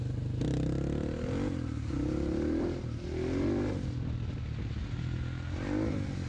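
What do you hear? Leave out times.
Dirt bike engine running under load as it is ridden along a rough woodland trail, revs rising and falling over and over. Short knocks from the bike hitting bumps in the trail come through several times.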